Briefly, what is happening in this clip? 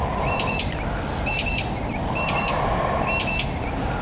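A bird calling repeatedly.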